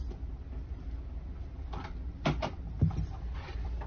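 A few light clicks and knocks about two and a half to three seconds in, over a steady low hum.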